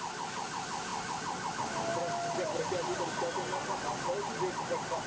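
Emergency-vehicle siren on a fast yelp, several rising sweeps a second, over a steady hiss; it cuts off shortly before the end.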